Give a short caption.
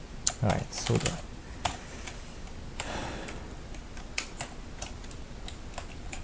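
Computer keyboard being typed on: irregular single keystrokes.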